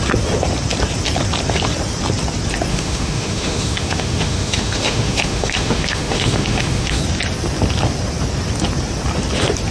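A dog licking and chewing small bits of soft food off a wooden board, making irregular wet clicks and smacks that come thickest about midway through.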